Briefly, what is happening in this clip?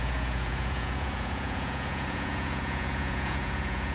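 Massey Ferguson 274 4x4 tractor's diesel engine running steadily as the tractor is driven.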